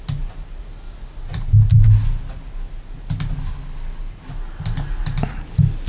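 Scattered computer mouse clicks and keyboard keypresses, with a couple of louder dull low thumps, one about one and a half seconds in and one near the end.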